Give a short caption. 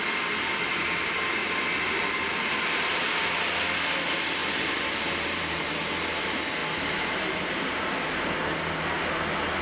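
Hitachi Class 800 train running past a station platform.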